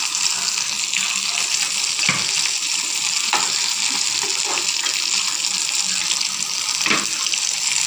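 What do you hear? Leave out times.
Chicken pieces deep-frying in hot oil in a kadai, fully fried: a steady sizzling hiss with occasional sharp clicks.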